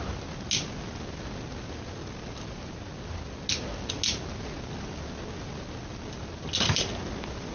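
Light, sharp clicks from a small 1:64 diecast model car being handled and shaken in the fingers while its stiff opening hood is worked free: a few single clicks spread out, then a short quick cluster near the end.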